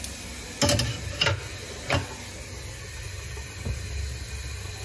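Water running down the sink's chrome tubular drain during a leak test of a joint sealed with ball wick, a steady low rush. Three sharp knocks come about a second in, near one and a half seconds and near two seconds.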